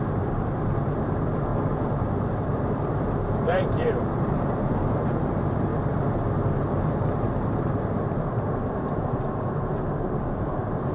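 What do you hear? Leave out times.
Steady drone of a semi truck's engine and tyre noise, heard inside the cab at highway speed.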